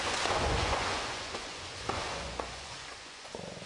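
A felled rainforest tree crashing down through the undergrowth: a rush of leaves and breaking branches with a low thump within the first second, then several sharp snaps of branches as the crash dies away.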